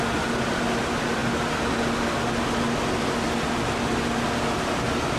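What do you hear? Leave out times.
Steady mechanical drone with a strong low hum and faint higher tones that slowly rise and fall.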